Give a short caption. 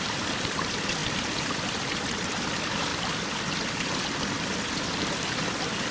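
Mountain stream waterfall splashing down a rock face: a steady, even hiss of falling water with no change in level.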